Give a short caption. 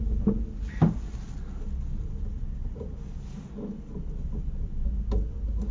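Work noise from inside a computer chassis.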